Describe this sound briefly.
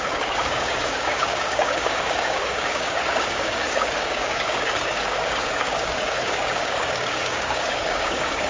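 Shallow stream babbling over rocks and pebbles, a steady rush of running water.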